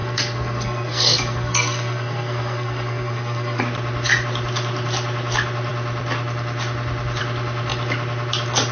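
Close-miked eating: bites and chewing of a raw green onion stalk, with scattered short crunches and mouth clicks over a steady low hum.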